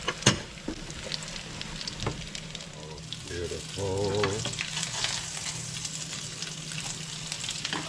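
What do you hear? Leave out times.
Potato cakes sizzling in hot vegetable oil in a frying pan, a steady crackling hiss. A metal spatula scrapes and clicks against the pan a few times as the cakes are lifted and flipped.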